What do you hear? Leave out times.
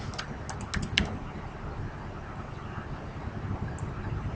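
Computer keyboard typing in a few short runs of keystrokes.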